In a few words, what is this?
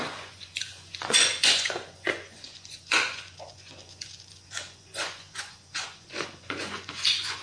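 tableware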